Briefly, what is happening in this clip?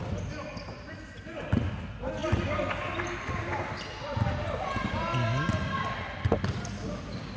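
Basketball game sounds in a large gym: the ball bouncing on the hardwood floor as players dribble, with indistinct voices calling out across the court.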